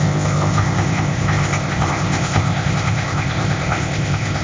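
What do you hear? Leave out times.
Tracked rice combine harvester running steadily with a low engine hum as it cuts and threshes.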